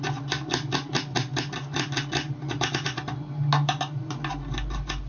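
Chef's knife chopping red onion and sweet pepper on a bamboo cutting board: quick, even knocks of the blade on the wood, about four or five a second, stopping about four and a half seconds in.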